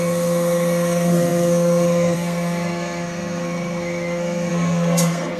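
Hydraulic metal-chip briquetting press running, giving a steady mechanical hum from its motor and hydraulic pump. A higher tone drops out about halfway through, and there is a short click near the end.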